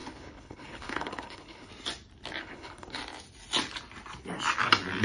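Cardboard box being torn and ripped open by hand: a series of uneven rips and rustles, loudest near the end, with a short grunt about four and a half seconds in.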